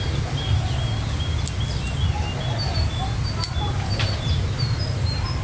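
Bonsai scissors snipping thin twigs, sharp clicks about one and a half seconds in and again around three and a half seconds in. A bird chirps repeatedly in the background over a steady low rumble.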